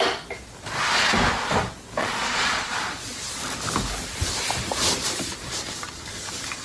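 Handling noise: a sharp knock near the start, then rustling and soft bumps as a person shifts about and handles rubber balloons, with a few small clicks later on.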